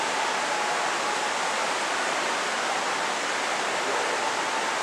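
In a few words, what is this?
players' voices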